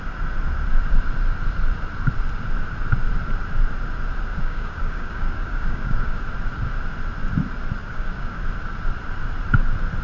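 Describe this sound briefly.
Wind buffeting an action camera's microphone in a low, fluctuating rumble, with a steady whine running underneath and a few faint knocks.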